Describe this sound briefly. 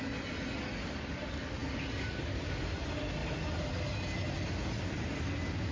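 Double-stack intermodal well cars of a freight train rolling past.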